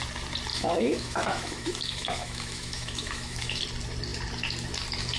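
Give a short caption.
Chicken breast pieces frying in oil in a skillet, a steady light sizzle.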